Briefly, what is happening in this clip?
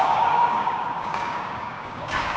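Hockey game on the rink.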